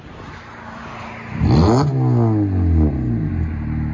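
2019 Honda Civic LX's 2.0-litre four-cylinder revved through a muffler-delete exhaust (2-inch pipe, resonator kept, dual tip): the pitch shoots up about one and a half seconds in, then the revs fall slowly away. A rising rush of noise leads in before the rev.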